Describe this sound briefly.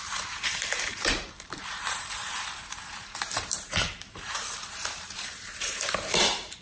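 Glossy slime mixed with foam beads being folded and squeezed by hand in a glass dish, crackling and squishing with sharp little pops and clicks.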